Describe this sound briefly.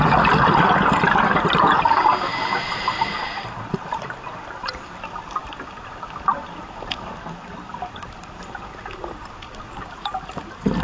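Scuba diver breathing through a regulator underwater.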